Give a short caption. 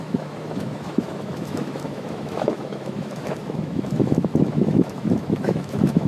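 Nissan Xterra SUV crawling over a rough, rocky dirt road, heard from inside the cabin: a low steady engine hum under bouts of knocking and rattling as the tyres and suspension jolt over rocks.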